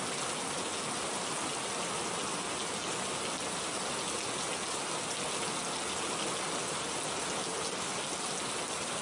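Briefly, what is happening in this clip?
Steady rainfall, an even hiss of falling drops.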